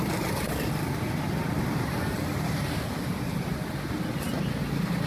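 Outdoor street ambience: a steady rumble of traffic with wind buffeting the microphone, and one short click just under a second in.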